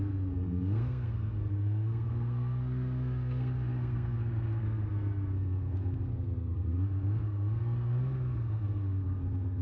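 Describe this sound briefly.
Widetrack snowmobile engine running under constantly changing throttle, its pitch rising and falling again and again as the sled works through deep fresh snow.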